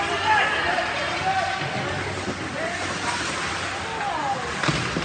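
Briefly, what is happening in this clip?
Ice hockey rink ambience during play: spectators' voices talking in the background, with scattered sharp clacks and knocks of sticks, puck and boards over a steady low hum.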